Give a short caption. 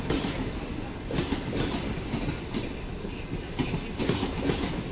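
Passenger coaches of a departing train rolling through the station, their wheels clicking and knocking irregularly over rail joints and pointwork.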